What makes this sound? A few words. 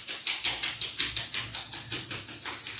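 sieve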